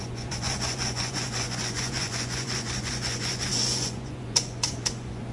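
Cake flour being shaken through a fine-mesh metal sieve: a soft, quick rhythmic rustle, about six or seven shakes a second, for about four seconds. Then three sharp taps in quick succession.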